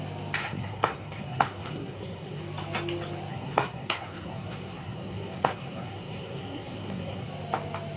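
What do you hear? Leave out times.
Eating sounds from a man chewing and biting meat off a cooked goat's head by hand: scattered sharp mouth smacks and clicks, about a dozen, over a steady low hum.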